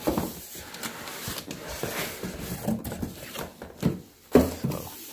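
Cardboard boxes rubbing and scraping as a product box is pulled out of a shipping carton, with a few sharper knocks of cardboard, the loudest about four and a half seconds in.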